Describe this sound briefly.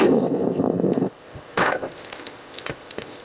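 Large kitchen knife cutting bone-in raw veal on a wooden cutting board: irregular sharp knocks and taps of the blade striking the board.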